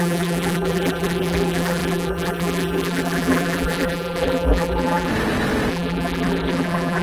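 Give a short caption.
Tractor engine and a trailed forage harvester chopping maize, running steadily under load with a constant whine.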